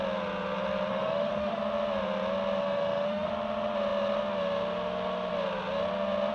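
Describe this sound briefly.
FPV quadcopter drone's electric motors and propellers whining steadily, the pitch wavering slightly up and down.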